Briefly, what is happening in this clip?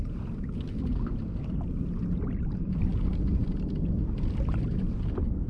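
Ocean water lapping and sloshing against a plastic kayak hull, with a steady low rumble of wind on the microphone and light scattered splashes.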